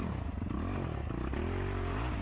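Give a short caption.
Racing ATV engine running hard and unevenly, revving up and falling back again and again as the throttle is worked at low speed through a rutted, muddy trail.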